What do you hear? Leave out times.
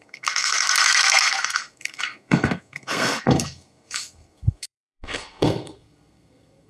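Hands handling an old two-stroke chainsaw on a wooden workbench: a cloth rubbing over it, with scattered clicks, knocks and scrapes of its plastic and metal parts.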